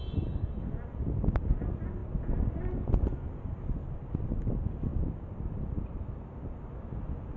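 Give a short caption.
Wind buffeting a body-worn camera's microphone outdoors.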